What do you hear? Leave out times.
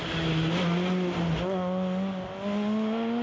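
Peugeot 207 rally cars at full effort.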